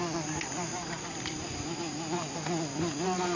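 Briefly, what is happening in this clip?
A flying insect buzzing faintly close by, its pitch wavering up and down, over a thin steady high whine.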